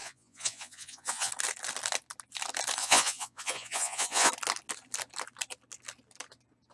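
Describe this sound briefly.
Foil trading-card pack wrappers being torn open and crumpled by hand, crinkling in several spells with short pauses between them.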